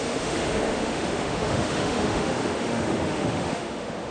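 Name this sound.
ocean waves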